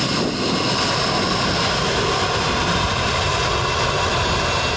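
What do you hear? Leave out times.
Meridiana MD-80-series airliner's rear-mounted Pratt & Whitney JT8D turbofans at takeoff power.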